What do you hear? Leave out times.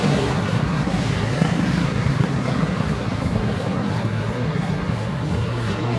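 A motor vehicle's engine running steadily, a low even hum with a hiss of noise above it.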